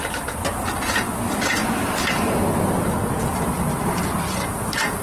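A small engine's rusty sheet-metal blower housing, with its recoil starter, is worked loose and lifted off by hand. Scattered clicks and knocks of metal, with a stretch of scraping and rubbing through the middle.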